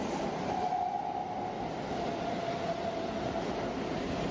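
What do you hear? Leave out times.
Keihan 13000-series electric train running into a station platform: a rumble of wheels on rail and a motor whine that falls slowly in pitch as the train brakes.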